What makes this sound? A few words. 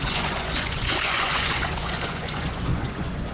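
water splash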